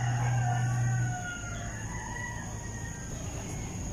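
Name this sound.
rooster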